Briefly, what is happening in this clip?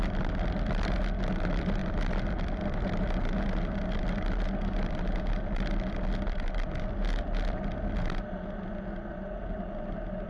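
Wind rushing over the microphone of a bicycle-mounted camera on a fast downhill ride, mixed with tyre and road noise and a steady low hum.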